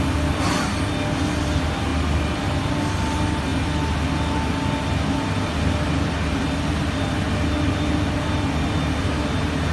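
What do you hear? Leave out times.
Woodmaster five-axis, four-tool CNC wood router running as its spindle head moves and tilts over a wooden chair seat: steady machine noise with a low hum and a faint high whine.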